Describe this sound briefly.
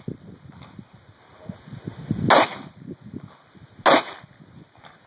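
A Ruger handgun fired in slow, deliberate single shots.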